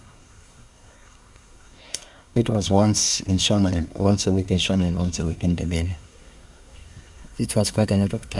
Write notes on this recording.
We are meeting the veteran broadcaster, 85-year-old Mavis Moyo in her home. The windows to the garden are all open. The fresh breeze is playing with the curtains, and the palm-trees outside… somewhere in the kitchen a tap is dripping… Mavis takes us through her story as a rural woman entering broadcasting profession. Her passion for the development of rural women made her the driving force of the Development Through Radio project in the 1980s; and this is what she describes for us here… Mavis Moyo, veteran broadcaster with ZBC Radio 4, founding member of Federation of African Media Women Zimbabwe (FAMWZ).